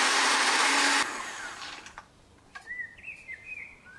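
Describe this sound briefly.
Blender grinding chopped raw green mango, mint, coriander and green chilies into a smooth chutney.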